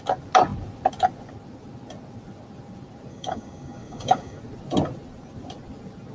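A few faint, irregularly spaced clicks of a computer mouse while shapes are dragged and resized, over a faint steady hum.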